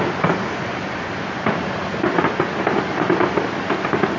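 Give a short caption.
Distant fireworks display: salvos of sharp bangs and crackling over a steady background hiss.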